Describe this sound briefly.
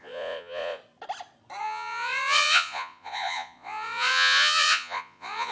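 An Amazon parrot mimicking a person crying.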